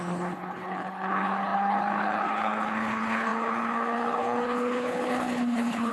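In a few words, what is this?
race car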